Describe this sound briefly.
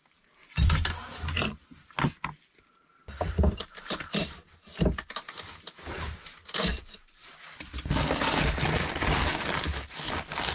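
Handling and work noises: irregular knocks and clatters.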